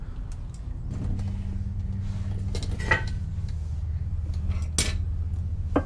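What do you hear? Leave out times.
Metal tools clinking and clicking against clutch parts during measuring: a scattered handful of sharp clicks.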